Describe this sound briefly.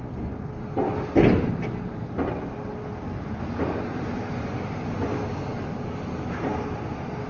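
Pile driver hammering piles at a railroad bridge, heard at a distance.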